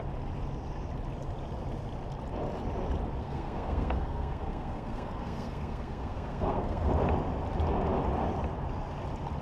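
Wind buffeting the microphone outdoors: a steady low rumble that swells to a stronger gust about six and a half seconds in, with a few faint clicks.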